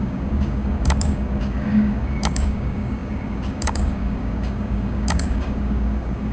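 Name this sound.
computer mouse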